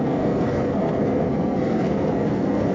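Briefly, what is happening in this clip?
Airliner cabin noise in flight: the jet engines and rushing air make a deep, even, loud roar.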